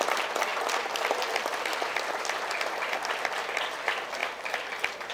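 Audience applauding, a dense patter of many hands clapping that thins out and dies away near the end.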